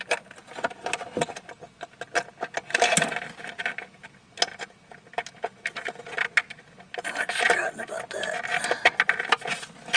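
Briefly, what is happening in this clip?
Irregular clicking, scraping and rustling of hands handling plastic parts and wiring inside a 3D printer's plastic enclosure, as wires are tucked around the base board, with louder bursts of handling now and then.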